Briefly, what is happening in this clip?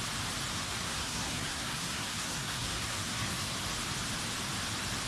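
Waterfall and shallow rapids rushing over a rock shelf: a steady, unbroken noise of falling and running water.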